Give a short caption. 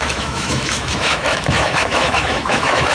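Irregular clicks, taps and scrapes of kitchen utensils and bowls during food preparation.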